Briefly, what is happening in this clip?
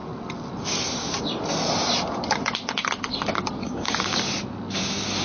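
Aerosol spray can of white primer spraying in short, repeated bursts of hiss, with pauses between, plus a few sharp knocks.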